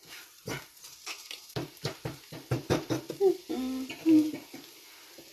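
Spatula clicking and scraping against a nonstick frying pan as fried tortilla strips and bacon are tossed, in a quick run of sharp strokes. About a second after the strokes, a short squeaky, whining tone follows; it is the loudest sound.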